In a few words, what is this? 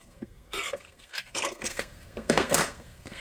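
rotary cutter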